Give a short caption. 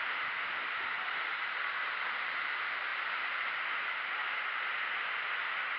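Waterfall's falling water heard close by, a steady rushing hiss that does not change.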